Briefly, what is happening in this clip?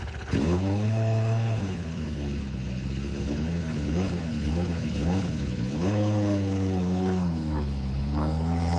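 Hyundai i20 Coupe WRC rally car's 1.6-litre turbocharged four-cylinder engine running while the car stands still, revved up and down again and again.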